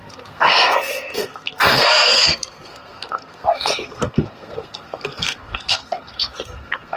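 Eating rice and pork curry by hand, mukbang-style: two loud hissing rushes about half a second in and again a second later, then wet chewing and lip-smacking clicks from a handful taken into the mouth and chewed open-mouthed.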